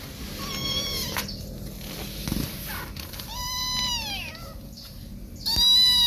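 Kitten mewing three times: high-pitched calls, each under a second, that drop in pitch at the end, the last one the loudest. A light knock comes between the first two calls.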